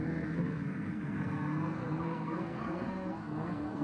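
Racing snowmobile engine running at high revs, its pitch wavering up and down with the throttle as the sled skims across water.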